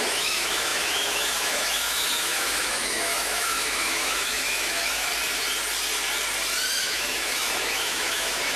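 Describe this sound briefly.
Electric rear-wheel-drive RC drift cars running and drifting: motor whines rise and fall as they throttle through the corners over a steady hiss. A short steady beep.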